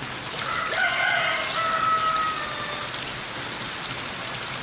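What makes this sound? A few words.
rooster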